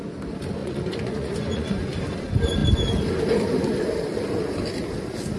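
A heavy steel-and-glass sliding workshop door rolling along its track on its wheels. It gives a steady low rumble that builds, is loudest about two and a half seconds in with a thin, brief squeal, then eases off.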